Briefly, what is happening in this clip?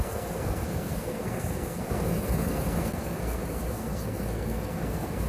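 Steady rushing of a rooftop AC unit's condenser fans, running with the compressor held off to dry the freshly washed microchannel coil, mixed with water spraying from a hose.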